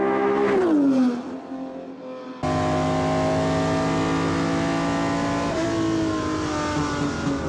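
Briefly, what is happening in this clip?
Ferrari 250 GTO's V12 engine heard from inside the cabin, pulling hard up through the gears with brief breaks at each upshift.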